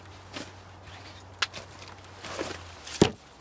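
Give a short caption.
Boots walking on soft, leaf-littered forest floor.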